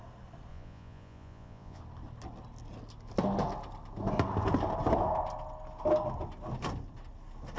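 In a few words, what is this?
satellite dish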